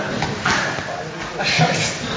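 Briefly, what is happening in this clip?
Indistinct chatter and laughter from a group of men, with a few knocks of footsteps on a hard floor.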